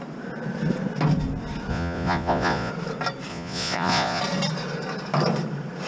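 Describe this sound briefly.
Long aluminum pipes clanking and scraping against scrap metal as they are pushed into a loaded van: scattered metallic knocks and clinks.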